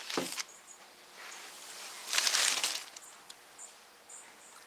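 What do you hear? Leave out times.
A few light clicks and knocks.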